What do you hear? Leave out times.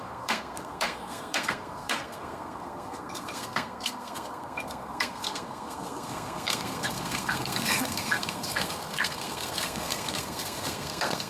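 Hammer blows on metal.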